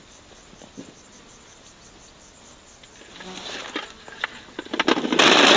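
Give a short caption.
Green cherry plums poured from a metal bucket into a wooden crate.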